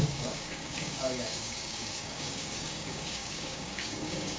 Euclid Ave. Apt A, Boulder, CO - Whatevs
just hangin out